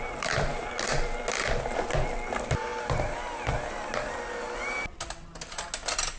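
Electric hand mixer running with its beaters whipping mashed potatoes in a bowl, with scattered clicks and knocks. The motor's pitch wavers under the load, and it stops about five seconds in.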